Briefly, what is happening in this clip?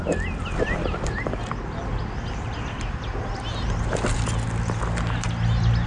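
Birds chirping.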